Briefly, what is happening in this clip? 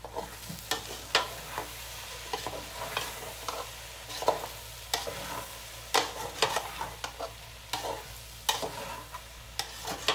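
Metal spatula scraping and knocking against an aluminium pot, stirring okra and tomatoes frying in oil.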